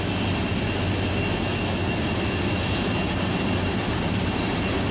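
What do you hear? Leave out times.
Norfolk Southern diesel-electric locomotives running past, their engines a steady low drone that grows a little louder as they come by, over a thin high wheel squeal.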